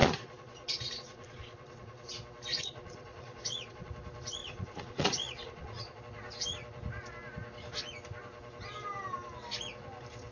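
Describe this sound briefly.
Enamelled copper magnet wire being pulled by hand through the slots of an alternator stator while it is rewound, giving a string of sharp clicks and ticks.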